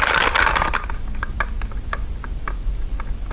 Sound effects > Objects / House appliances
Boneco de plástico articulado - articulated plastic doll
A plastic soldier doll recorded in a professional studio. Shaken, twisted.
toy, childs-toy, plastic